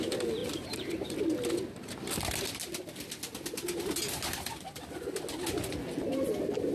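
Domestic pigeons cooing throughout, with a single loud knock about two seconds in and scattered clicks and scrapes, as a bird is handled and taken out of its wire-mesh cage.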